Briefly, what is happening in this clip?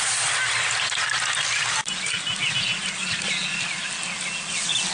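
Metal spoon clinking and scraping against a steel strainer as watermelon flesh is pressed through it, in short repeated clicks, with animal calls in the background.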